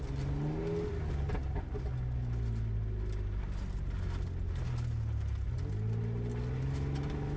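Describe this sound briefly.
An off-road 4x4's engine is heard from inside the cabin, revving up and down as it is driven.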